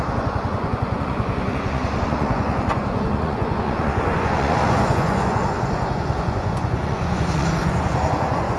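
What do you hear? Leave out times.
Small Honda motorcycle's engine running at low speed, with road traffic passing close by and swelling louder a few times as vehicles go past.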